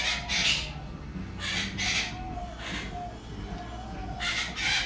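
Quaker parrot (monk parakeet) giving short, harsh squawks, mostly in quick pairs, about seven in all.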